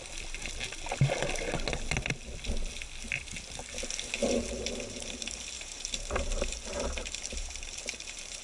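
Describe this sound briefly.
Underwater sounds of spearfishing.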